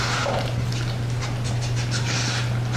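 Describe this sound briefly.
Doberman eating a wet raw-meat meal from a bowl: irregular wet chewing and lapping noises with small clicks, over a steady low hum.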